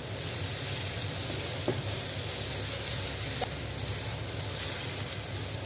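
Shirataki fried rice sizzling in a hot wok with a steady frying hiss, as it is stirred and turned with a silicone spatula.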